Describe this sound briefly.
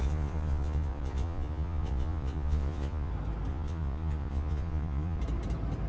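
Steady road and engine noise inside the cab of a moving motorhome: a low, even rumble with faint scattered ticks and rattles.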